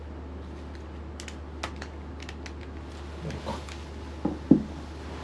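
Handheld camera being handled: a scatter of light clicks in the first half, then a few soft knocks, the loudest about four and a half seconds in, over a steady low hum.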